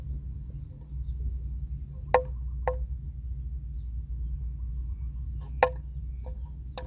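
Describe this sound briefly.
Water buffaloes cropping grass in a shallow flooded field.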